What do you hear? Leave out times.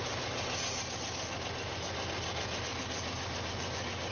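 Freight train passing at close range.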